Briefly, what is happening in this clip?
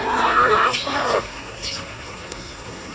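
House sparrows chirping in short, quick clusters.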